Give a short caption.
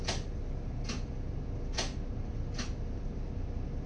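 City bus engine idling, a steady low hum heard from inside the cabin.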